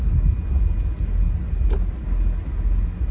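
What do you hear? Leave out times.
Motor cruiser underway: a steady low rumble of the engine and wind buffeting the microphone.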